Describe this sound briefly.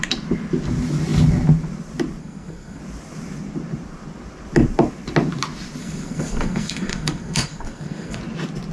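Scattered clicks and light taps of small-parts handling: a metal cable tether's eyelet being set over a screw in a plastic device case and the screw being turned with a small screwdriver.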